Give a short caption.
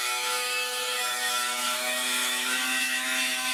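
A few short scraping strokes.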